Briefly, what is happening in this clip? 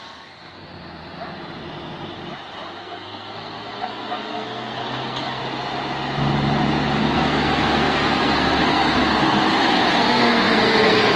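Heavy tractor-trailer trucks driving past with engines and tyres running.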